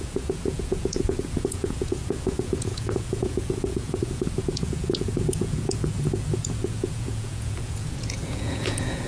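Fingertips tapping rapidly on the cover of an old cloth-bound hardcover book held close to a binaural microphone, about eight to ten taps a second, thinning to a few scattered taps after about seven seconds.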